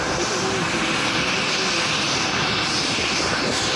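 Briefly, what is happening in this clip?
Aircraft engine running.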